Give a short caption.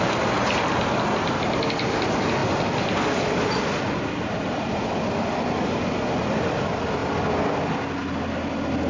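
A semi-truck with a box trailer drives past close by: steady diesel engine and tyre noise with a low rumble.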